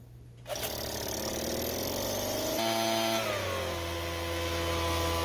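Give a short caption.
Craftsman two-stroke leaf blower engine starting: a couple of short noisy bursts.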